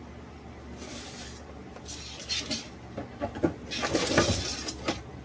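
Rubbing and scraping on an unfired clay pot, with a few sharp clicks, growing louder in the second half, over a steady low hum.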